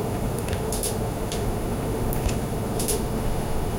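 Several faint, sharp computer mouse clicks, spaced irregularly about half a second to a second apart, over a low steady electrical hum.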